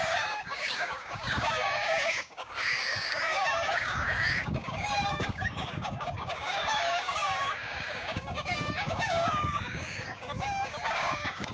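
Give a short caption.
Hen squawking and clucking loudly, almost without a pause: the frantic calling of a mother hen fighting a hawk to protect her chicks.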